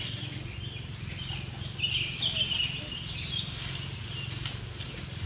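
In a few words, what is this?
bird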